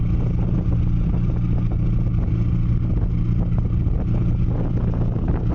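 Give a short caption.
A ferry's engine runs with a steady low drone, with wind noise over it.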